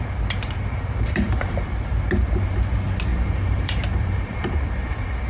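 Metal spoons clinking against each other and the pot as cooked taro is crushed between them in a pot of chicken soup: about six sharp taps at irregular intervals, the loudest about one and a half seconds in, over a low steady hum.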